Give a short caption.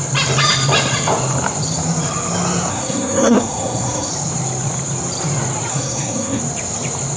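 Steady high-pitched insect drone.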